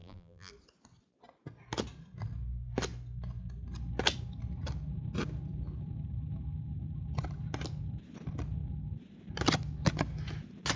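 A stack of football trading cards being handled and flipped through by hand, giving irregular sharp snaps and clicks about once a second, with a quick cluster near the end. A low steady hum sits underneath from about two seconds in.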